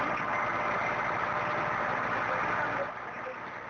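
Fire truck engine running steadily at close range, dropping noticeably in level about three seconds in.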